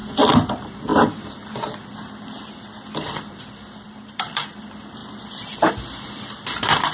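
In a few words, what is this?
scissors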